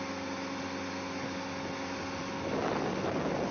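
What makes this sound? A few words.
skid-steer loader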